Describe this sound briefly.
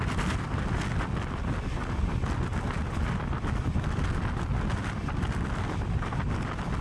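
Express train running at speed, heard from an open coach doorway: a loud rush of air and wheels on rail with frequent clicks over joints.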